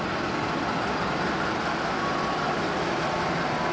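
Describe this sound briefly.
Diesel-hauled passenger train running into a station: a steady, loud rumble of the locomotive and the coaches' wheels on the rails.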